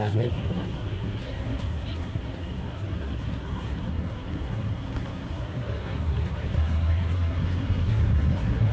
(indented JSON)
{
  "title": "walking with GPS positioning device, Aporee workshop",
  "date": "2010-02-01 13:12:00",
  "description": "radio aporee sound tracks workshop GPS positioning walk part 3",
  "latitude": "52.52",
  "longitude": "13.41",
  "altitude": "39",
  "timezone": "Europe/Tallinn"
}